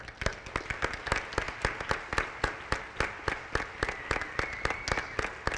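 Audience and panel applauding, with many sharp individual hand claps standing out above the general clapping.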